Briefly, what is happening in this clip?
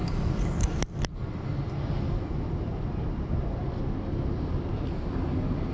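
Steady rumble of a moving electric passenger train heard from inside the carriage.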